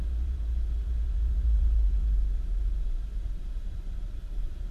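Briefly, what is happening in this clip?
Low, steady rumble of a car in motion, heard from inside: road and engine noise, swelling slightly now and then.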